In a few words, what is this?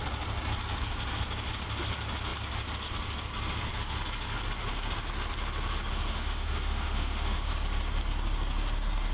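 bus engine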